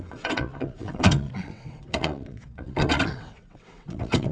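Hand tools working on the steel hitch where a rotary tiller mounts to a tractor's lower link arm: irregular metallic clicks and clanks, with a few sharp strokes roughly a second apart.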